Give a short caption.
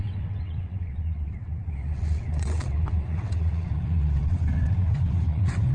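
A spade digging into wood-chip mulch and soil.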